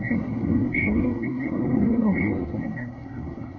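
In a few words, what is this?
bird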